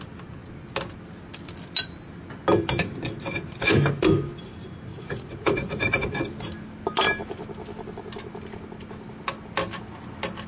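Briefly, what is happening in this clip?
Sharp metallic clicks and clinks of a rear drum brake's springs and shoes being worked by hand.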